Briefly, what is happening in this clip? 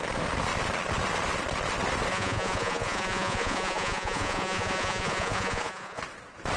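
Strings of firecrackers (Böllerketten) going off in a dense, continuous rattle of rapid bangs.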